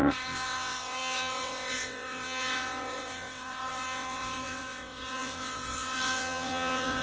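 Snowmobile engines heard from a distance as several sleds climb a steep powder slope, a steady engine drone with a faint hiss of wind. For the first half-second one sled's engine is heard close up and much louder, then it cuts to the distant sound.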